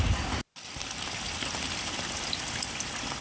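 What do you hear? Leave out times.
Rush of fast-flowing floodwater, an even watery hiss with scattered small splashes and ticks.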